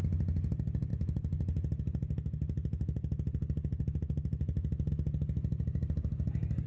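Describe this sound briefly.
Suzuki Gixxer SF's single-cylinder engine idling steadily through an aftermarket Akrapovic slip-on silencer and stainless-steel bend pipe.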